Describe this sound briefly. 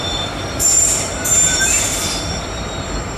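Freight wagons rolling along the track with their wheels squealing steadily and high-pitched.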